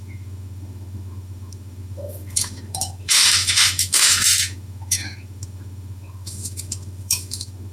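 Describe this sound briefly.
Small plastic beads and tube beads clicking and rustling as they are handled and threaded onto a needle, in a few short clusters, over a faint steady low hum.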